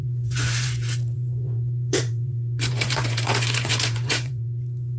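Rustling and crinkling as hands handle costume jewelry and its packaging, with a sharp click about two seconds in and another just past four seconds, over a steady low hum.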